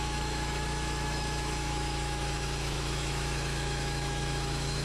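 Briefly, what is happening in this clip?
Woodland Mills HM130MAX bandsaw mill's gas engine running at steady speed.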